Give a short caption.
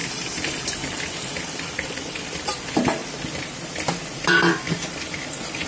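Taro root pieces in hot oil sizzling steadily in a kadai as tamarind water is poured in, with a steel spoon stirring and clinking against the pan a few times.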